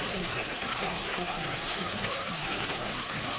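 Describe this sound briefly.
Steady sound of running water, like a flowing stream, continuous and unchanging.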